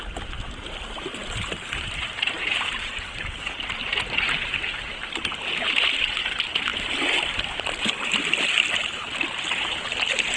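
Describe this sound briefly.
Choppy sea water splashing and sloshing around a kayak, a continuous restless wash with irregular low rumbles of wind on the microphone.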